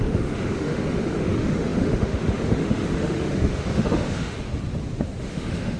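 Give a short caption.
Wind buffeting the microphone over breaking surf.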